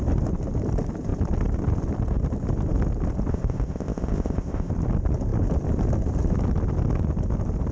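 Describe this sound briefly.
Ice boat runners rumbling over lake ice, with many small clicks and knocks, under steady wind buffeting on the microphone.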